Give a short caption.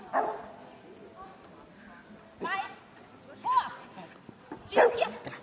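A dog barking repeatedly as it runs, in quick clusters of short barks with a few brief pauses.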